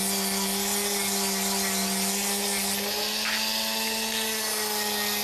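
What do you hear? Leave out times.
Small rotary polisher spinning a flap wheel inside a cast-metal bore, a steady high whine with a grinding hiss as it smooths out high spots.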